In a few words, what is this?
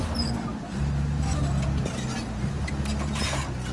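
diesel engine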